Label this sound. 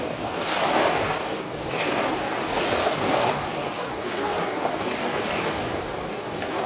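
waves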